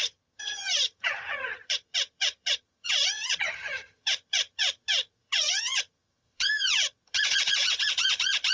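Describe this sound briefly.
White-browed crake calling: fast chattering runs of sharp, high, arching notes.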